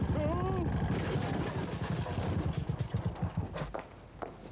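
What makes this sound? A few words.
engine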